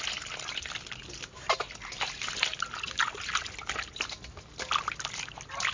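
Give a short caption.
Water running from a hose into a steel basin and splashing as hands wash heads of purple cabbage.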